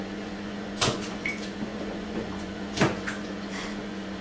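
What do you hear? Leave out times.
A steady low electrical-sounding hum.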